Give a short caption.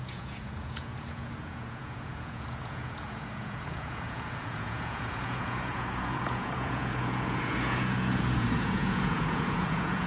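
Steady high trilling of insects over a low steady hum.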